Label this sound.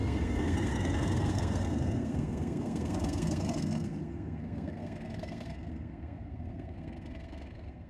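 diesel locomotive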